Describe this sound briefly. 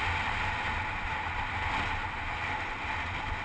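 Mountain bike rolling along a rough dirt and gravel track, heard through an action camera's microphone.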